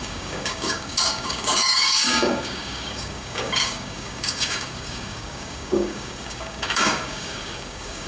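Metal parts of a motorcycle exhaust being handled and fitted by hand: a series of separate clinks and knocks, with the loudest, a longer scraping rattle, about one and a half seconds in and a sharp clink near the end.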